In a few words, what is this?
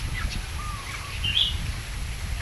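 rooster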